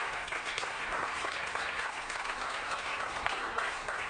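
Audience applauding, many hands clapping at once at an even level, in acknowledgment of an announced placing.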